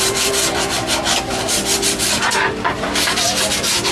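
Sandpaper rubbed by hand over the wall clock's frame in quick back-and-forth strokes, about four a second, roughing the surface so paint will grip.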